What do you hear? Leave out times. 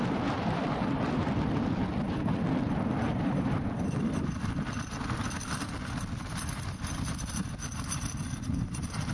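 Wind buffeting the microphone, a steady low rumble, over the crackling rattle of board wheels rolling on the hard dry lakebed.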